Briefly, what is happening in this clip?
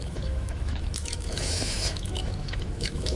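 Close-miked eating by hand: fingers squeezing and mixing rice and fried food on a takeaway food tray, with many small wet clicks and crackles.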